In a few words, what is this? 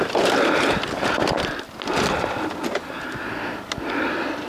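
breathing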